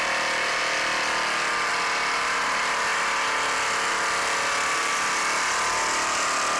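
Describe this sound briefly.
Car engine held at high revs through a long burnout, the rear tyres spinning and smoking on the pavement.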